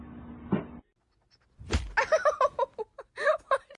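A single sharp thump, then a quick run of short, high-pitched voice sounds, breaking several times a second.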